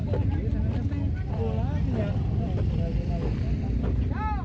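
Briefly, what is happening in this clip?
Several people's voices talking and calling out here and there, over a steady low rumble.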